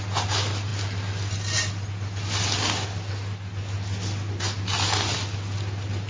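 Roasted fine vermicelli being tipped and pushed by hand from a plate into a pan of ghee: dry rustling of the strands in several short bursts, the strongest around the middle and again about five seconds in.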